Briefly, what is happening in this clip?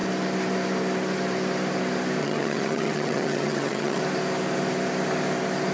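A steady mechanical hum with several pitches layered together, holding an even level.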